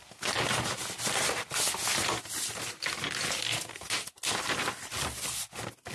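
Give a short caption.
Close, irregular rustling, crinkling and scraping of things being handled during tidying, in quick bursts with brief pauses.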